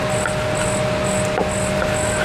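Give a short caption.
Kitchen knife slicing fried chicken (karaage), the blade tapping sharply on a wooden cutting board a handful of times.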